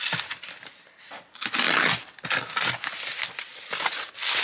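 Packaging and toys being handled during unpacking: a run of rustling, crinkling scrapes with a few light knocks. The loudest scrape comes about two seconds in and another near the end.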